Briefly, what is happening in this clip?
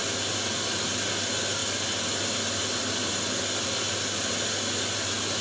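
Hoover Dynamic Next DXA610IW3 washing machine taking in water for the last rinse of its Wool & Silk cycle: a steady hiss of incoming water with a low steady hum.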